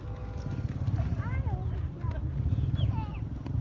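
A few short, high-pitched children's shouts or squeals with rising and falling pitch, over a steady low rumble.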